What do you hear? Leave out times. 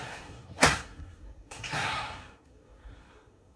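A man breathing hard and out of breath after a set of push-ups.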